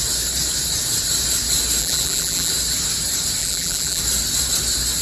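Metal slinky's coils sliding and jostling across a tiled floor as waves pass along it, a steady high-pitched hiss.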